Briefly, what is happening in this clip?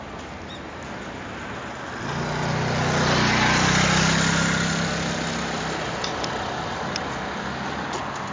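Motor scooter passing close by.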